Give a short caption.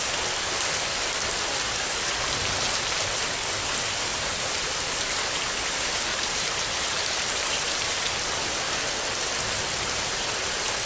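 Steady rain falling on a hut's window: a continuous even hiss with many small drop ticks scattered through it.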